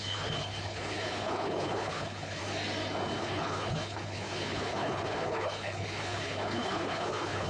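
Household vacuum cleaner running steadily while its nozzle is passed over a cat's fur: a constant motor hum and faint whine under a rushing suction hiss that swells and fades every second or two.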